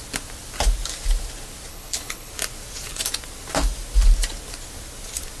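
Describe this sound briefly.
Trading cards being handled and set down on a table.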